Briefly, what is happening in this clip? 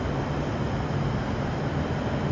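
Light-rail train running, a steady noise with a low hum underneath.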